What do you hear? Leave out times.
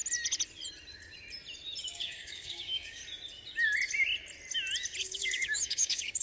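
Wild birds singing and chirping.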